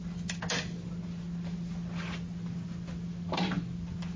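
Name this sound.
chopstick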